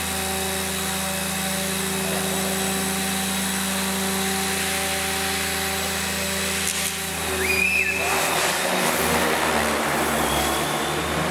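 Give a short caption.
Protos 500 electric RC helicopter's motor and rotors running, a steady hum with a whine while it hovers tail-down close to the floor.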